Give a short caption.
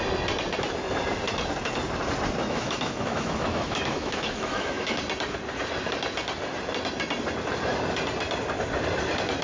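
Train cars rolling past on the rails, with a steady run of wheel clicks over the rail joints.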